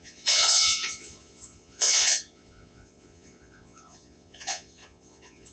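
Ceiling fan parts clinking and clattering as they are handled and fitted together: four short clatters, the loudest about half a second in with a brief metallic ring.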